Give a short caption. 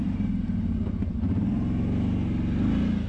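Kawasaki Brute Force 650i ATV's V-twin engine running while plowing snow.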